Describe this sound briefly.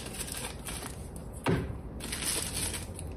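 Plastic grocery packaging crinkling and being torn open, broken by scattered sharp knocks as plastic baskets and packaged items are set down on a shelf.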